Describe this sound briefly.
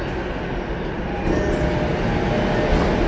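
Interior of an E233-1000 series electric commuter train at a station stop: a steady low rumble.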